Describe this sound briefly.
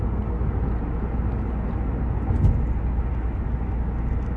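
Steady road and driving noise of a car at motorway speed, heard from inside the cabin as a low, even rumble.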